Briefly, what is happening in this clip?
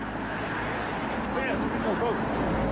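Steady outdoor background noise.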